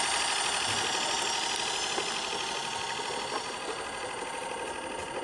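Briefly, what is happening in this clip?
Small live steam garden-railway locomotive running with its train: rapid, even exhaust beats over a steady hiss, fading as it pulls away along the track, with a few light clicks later on.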